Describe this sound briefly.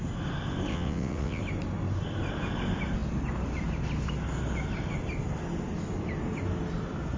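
Outdoor ambience: short, high bird chirps come in scattered little runs over a steady low background noise.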